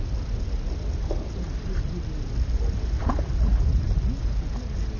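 Wind rumbling on the microphone, with a steady high-pitched hiss and a few faint ticks.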